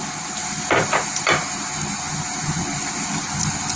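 Chopped onion, ginger and garlic frying in oil in a cast-iron kadai: a steady sizzle, with a few sharp pops about a second in and again near the end.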